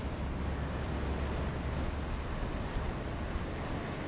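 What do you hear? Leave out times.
Wind buffeting the microphone: a steady low rumble with hiss.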